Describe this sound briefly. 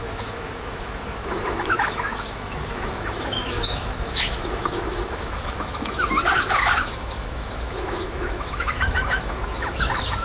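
Eastern rosella parrot chattering: scattered short chirps and whistles.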